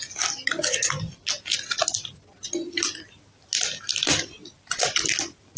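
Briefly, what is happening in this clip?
Handling noise: scattered light clicks and soft rustles as small objects are handled.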